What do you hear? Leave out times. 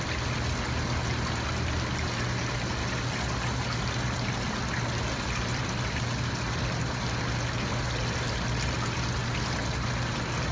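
Small garden pond waterfall trickling and splashing steadily over stacked rocks into the pond.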